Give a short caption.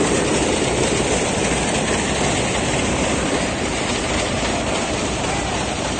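Motorised paddy thresher running steadily with a dense mechanical clatter as rice is threshed.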